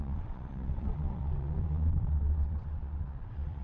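Low, gusting rumble of wind buffeting the microphone, over the noise of street traffic.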